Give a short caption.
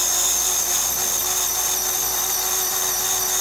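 Powered surgical reamer running steadily as it cuts around the patient's femoral head during hip resurfacing, a continuous high whine that wavers slightly under load in hard bone.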